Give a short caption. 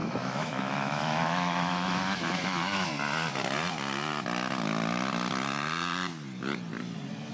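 Dirt bike engine revving hard under load as it climbs a steep dirt hill, its pitch rising and falling with the throttle.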